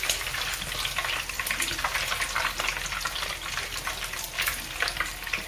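Hot oil sizzling and crackling steadily as bacon-wrapped, boudin-stuffed biscuits deep-fry, turned in the oil with tongs.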